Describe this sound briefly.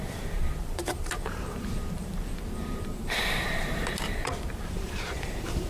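Scattered light clicks and clacks of a shotgun being handled between shots.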